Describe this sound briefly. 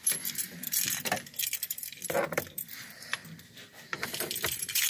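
A bunch of keys jangling and clinking as they are handled, in several short bursts.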